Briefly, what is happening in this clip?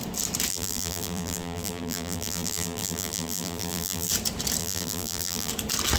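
Thin clear plastic treat bags crinkling and rustling as butter bars are slid into them one after another, with many small clicks and crackles.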